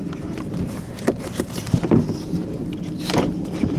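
Handling noises from a headlight assembly and its wiring being worked by hand: scattered rustles and short plastic clicks, the sharpest about two seconds in and a longer rustle a little after three seconds. A steady low hum runs underneath.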